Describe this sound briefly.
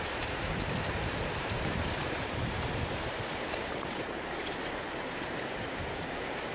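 Steady rushing of a river.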